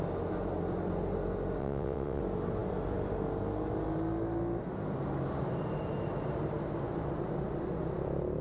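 YCF 88 cc mini moto's single-cylinder four-stroke engine, heard from the rider's helmet, pulling hard with the revs climbing, falling off briefly about four and a half seconds in, then climbing again, with another rise near the end.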